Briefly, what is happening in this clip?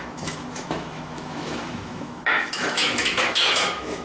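Rubber mallet knocking the steel beam of a boltless metal shelving unit into the slots of the upright, in several bursts of quick strikes.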